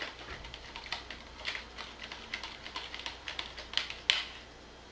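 Metal utensil clicking and tapping against a thin plastic bowl while stirring a watery marinade: a run of irregular light clicks, a few a second, ending in one louder tap just over four seconds in.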